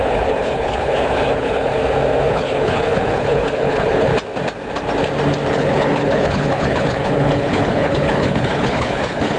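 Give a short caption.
Electric locomotive passing at the head of a freight train of open wagons.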